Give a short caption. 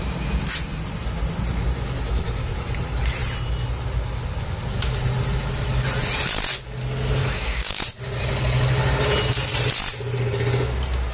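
Cordless impact driver run in many short bursts, driving in and tightening the bolts of a Honda Activa scooter's CVT cover, over a steady low hum.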